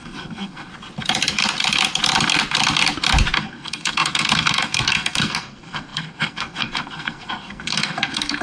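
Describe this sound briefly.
Hands handling small parts inside an open power amplifier.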